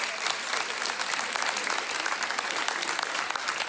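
Audience applause: many people clapping steadily after a speech.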